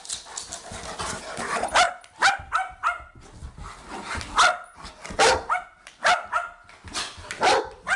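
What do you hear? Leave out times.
A Parson Russell Terrier and a Saint Bernard play-fighting.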